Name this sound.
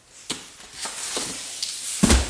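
cardboard box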